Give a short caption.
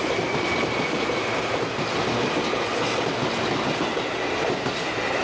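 Yellow Seibu Shinjuku Line electric commuter train passing close by, its wheels clacking over the rails.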